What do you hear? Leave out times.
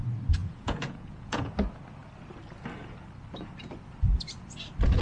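A man climbing into an open canoe at the water's edge: scattered sharp knocks and clunks against the hull, with heavy low thuds.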